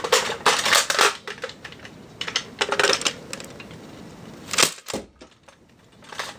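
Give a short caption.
Nerf Maverick spring-powered dart blaster being repeatedly primed and fired.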